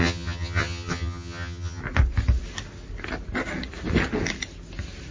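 Handling noise of small circuit boards and wires: scattered light clicks, taps and crackles as cables are moved and a connector is pushed onto the board, with a few low thumps.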